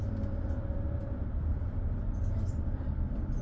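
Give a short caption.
Mercedes-Benz Sprinter City 45 minibus driving, with a steady low engine and road rumble. Scattered rattles and knocks come from the body over bumps.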